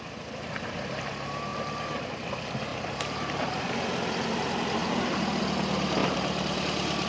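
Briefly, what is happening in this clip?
Steyr-Puch Pinzgauer 710's 2.5-litre air-cooled petrol engine running steadily as the vehicle drives along a dirt track, growing louder as it comes closer.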